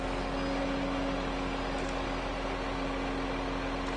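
Truck engine running steadily with an even, unbroken hum, driving the truck-mounted loader crane as it lifts a timber beam off the flatbed.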